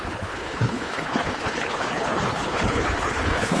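Sea washing against a rocky shore, a soft steady surf with some wind on the microphone.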